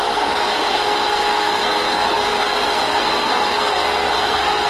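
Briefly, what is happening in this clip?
A projector running: a steady mechanical whir with a constant hum through it.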